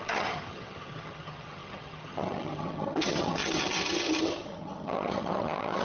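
Two sharp metal knocks as a steel repair patch is tapped into place in a car frame rail, then a MIG welder crackling in two short runs, the first starting about two and a half seconds in and the second near the end, as the patch is welded on.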